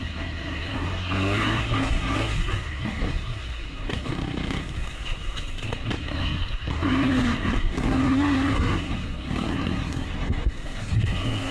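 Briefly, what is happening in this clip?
Enduro motorcycle engine revving hard, its pitch rising and falling with the throttle, with knocks and rattles from the bike over rough ground.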